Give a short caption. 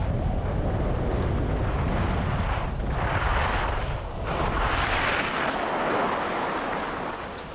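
Skis running and scraping over a groomed piste during a downhill run, with wind rushing over the action camera's microphone; the snow noise swells in a few long carving swishes.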